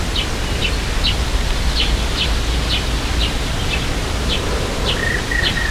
At a farmhouse in the Lithuanian countryside in the morning time. The sounds of bird communication, a mellow morning wind coming uphill from the fields, no cars, no engines
international sound ambiences - topographic field recordings and social ambiences